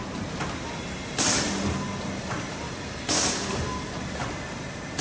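Plastic apron bag making machine running in its cycle: a steady mechanical hum broken by a loud, short hiss of air about every two seconds, three times, with a fainter click between each hiss.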